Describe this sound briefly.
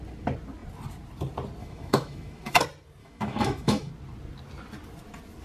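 Hands working in a car's engine bay.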